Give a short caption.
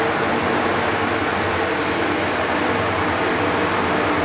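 Mitsubishi GRANDEE rope-traction passenger elevator.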